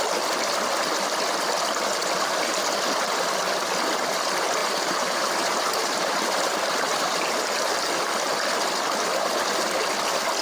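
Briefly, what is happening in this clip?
A flowing stream babbling steadily over rocks, an even, unbroken water sound with no changes.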